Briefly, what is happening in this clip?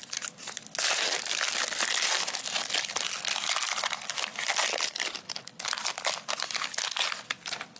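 Foil wrapper of a Score 2020 NFL trading card pack being torn open at its crimped end and peeled apart by hand.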